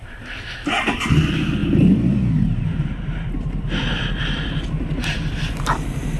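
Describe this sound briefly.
Honda ST1100 Pan European's 1100cc V4 engine pulling away and running at low speed.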